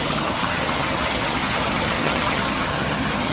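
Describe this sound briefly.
Mountain stream rushing over rock slabs in small cascades: a steady, even rush of water.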